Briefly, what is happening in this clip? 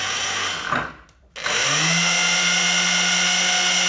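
Power drill spinning the shaft of a three-phase induction motor used as an alternator, which is lighting a bank of LED bulbs.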